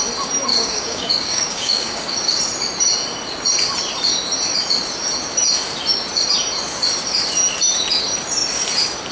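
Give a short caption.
Rainforest ambience: a steady, high-pitched pulsing chorus of insects, with scattered faint bird chirps.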